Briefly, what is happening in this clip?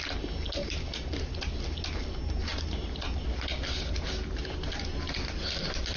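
Close-up mouth sounds of chewing and smacking on a mouthful of rice and meat, with the crinkle of an aluminium foil tray as fingers scoop up food. Many short, irregular clicks and smacks over a steady low hum.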